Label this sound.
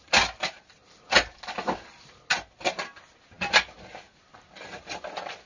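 clinking objects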